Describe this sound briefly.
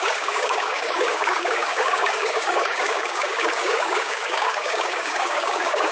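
Small stream of water flowing steadily, a continuous fine splashing and trickling without rises or falls.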